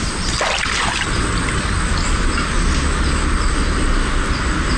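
Water splashing around a small homemade kayak, with one louder splash just under a second in and then steady lapping and trickling.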